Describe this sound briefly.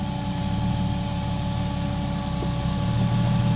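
Jeep Wrangler engine running low and slow as it crawls over rocks, a steady rumble with an uneven pulse.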